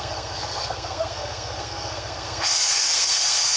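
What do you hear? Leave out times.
Large vertical band saw running.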